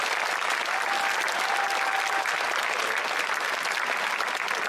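Crowd applauding with steady, dense clapping.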